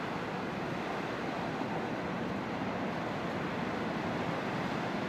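Steady wash of Pacific Ocean surf breaking on the beach.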